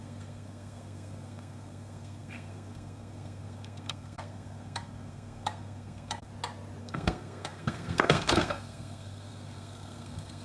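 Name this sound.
cooking spray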